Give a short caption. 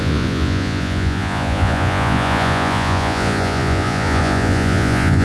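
Ocean surf breaking and washing up the sand: a steady rushing noise.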